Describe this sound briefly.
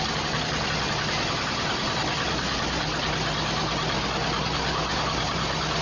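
A large band sawmill running with a steady, loud drone as its blade cuts through a log section being fed by hand.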